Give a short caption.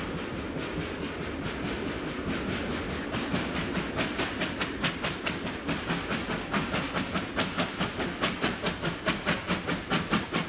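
A steam-hauled train of heritage wooden passenger carriages rolling on the rails, with a steady rumble of wheels.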